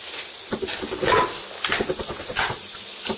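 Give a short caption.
Scattered knocks and clatter of wood and tools being handled on a table saw top.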